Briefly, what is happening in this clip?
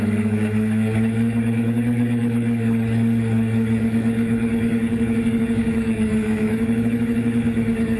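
Electric motors and propellers of a radio-controlled aircraft, heard up close from the camera it carries, running in a steady, loud buzzing hum. The pitch holds mostly level, dipping and wavering briefly a few times as the throttle changes.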